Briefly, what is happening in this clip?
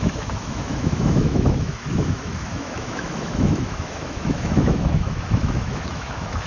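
Wind buffeting the microphone in uneven gusts over the steady rush of a shallow, fast river running over stones.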